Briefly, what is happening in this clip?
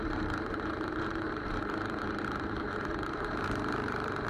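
Motorcycle engine running steadily while riding along at road speed, with a noisy haze under it.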